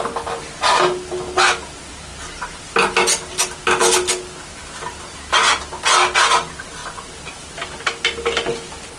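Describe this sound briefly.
Hands handling and assembling 3D-printed plastic jig parts on steel rods: intermittent rubbing, scraping and clicks.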